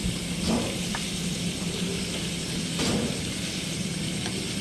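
Pork frying in a pan on a portable gas stove: a steady sizzling hiss, with a wooden spatula scraping the pan twice as the meat is stirred, over a low steady hum.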